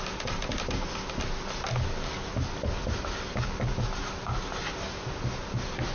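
Dry-erase marker writing quickly on a whiteboard, a steady run of short strokes and taps as one word is written over and over.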